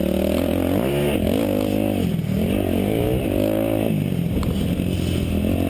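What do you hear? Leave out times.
Kawasaki KX250F four-stroke single-cylinder motocross engine at race pace, heard from on the bike, its revs rising and falling over and over as the throttle opens and closes and the gears change.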